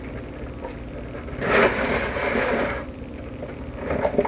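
Knife crunching through the crust of a loaf of garlic bread for about a second, followed by a few light clicks near the end.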